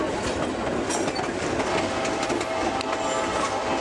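Passenger train running along the track, heard from outside the car: a steady rumble of wheels on rail with many clicks from the rail joints, and a faint high whine joining in about halfway through.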